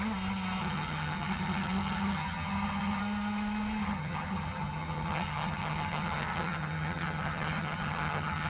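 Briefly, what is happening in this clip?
A TKM Extreme kart's 100cc two-stroke engine, recorded on board, running at full throttle. Because the kart is direct-drive with no gearbox, its note climbs slowly with road speed along the straights.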